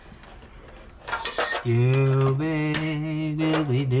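A man singing a wordless tune in long held notes that step up and down in pitch, starting about one and a half seconds in and the loudest sound here. Before it, light metal clicks and scrapes as a sheet-metal cover plate and its screw are handled on top of an electric water heater.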